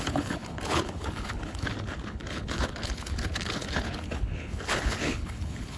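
Crinkling and rustling of hands handling frozen fish bait to put it on a hook, with two sharper crackles about one second and four and a half seconds in.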